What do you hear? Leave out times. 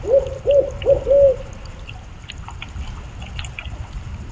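Barred owl hooting.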